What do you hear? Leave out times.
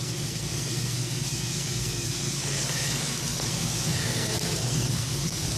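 Wood burning in a rocket heater's feed tube: a steady low rumble from the firebox draft, with a few sharp crackles from the burning wood.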